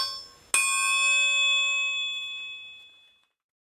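Two metallic bell-like dings: a short one, then a louder strike about three quarters of a second later that rings on for nearly three seconds and fades away.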